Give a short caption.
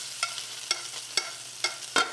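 Salmon fillet sizzling as it fries in brown butter.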